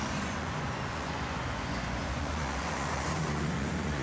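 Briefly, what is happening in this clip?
Road traffic going by.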